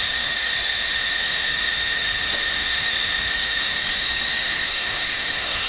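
Benchtop milling machine converted to CNC, its spindle driving a 3/8-inch end mill through aluminium in a light finishing pass of about 31 thousandths of an inch: a steady whine with two high tones over the cutting noise. A few short hisses come near the end.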